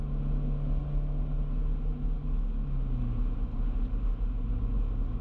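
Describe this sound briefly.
Car driving at a steady pace: a steady engine drone over a heavy low road rumble.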